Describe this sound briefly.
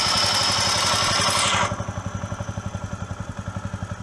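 Honda XL250S single-cylinder four-stroke engine, freshly rebuilt, running steadily at idle.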